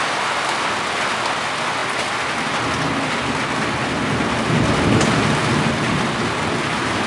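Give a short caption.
Steady heavy rain falling on a corrugated roof, an even hiss of drops.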